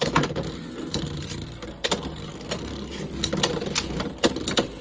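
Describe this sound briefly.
Two Beyblade X spinning tops whirring across a clear plastic stadium floor.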